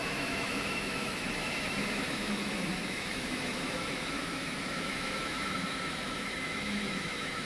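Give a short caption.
Train running along the tracks: a steady loud rush of wheel and rail noise with a few faint high whining tones above it.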